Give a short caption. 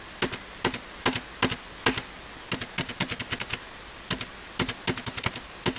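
Computer keyboard keys pressed in irregular single taps and quick runs, about twenty in all, as data is keyed into accounting software.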